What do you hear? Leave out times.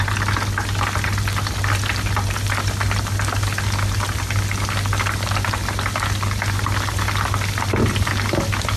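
Breaded food deep-frying in hot oil: a steady, dense crackle and fizz of bubbling.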